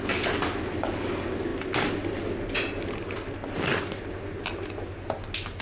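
Scattered light knocks and clinks of plates and tableware being set out on a dining table, with a door-like knock among them; the sharpest knocks come about one and a half and three and a half seconds in.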